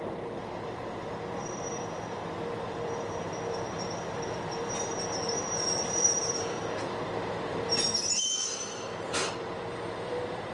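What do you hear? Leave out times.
Heichiku Railway 500-series diesel railcar rolling slowly in and drawing to a stop, its engine running with a steady hum.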